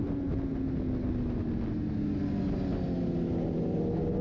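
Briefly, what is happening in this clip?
Sport motorcycle engine at speed under heavy wind rush.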